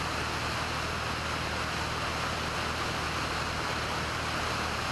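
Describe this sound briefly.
Single-engine propeller plane in cruise: a steady engine and propeller drone under a loud rush of airflow.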